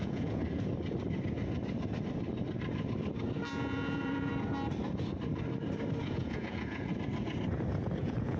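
Indian Railways passenger train running, with a steady rumble and the clickety-clack of wheels over rail joints. A train horn sounds once, about three and a half seconds in, for just over a second.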